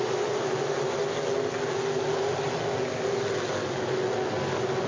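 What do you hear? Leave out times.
A field of dirt-track sport modified race cars running at speed around the oval, their engines together making a loud, steady sound with a held tone.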